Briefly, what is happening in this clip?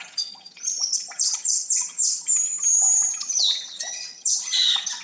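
Asian glossy starling calls: a busy, unbroken stream of sharp whistles, chirps and squawky notes.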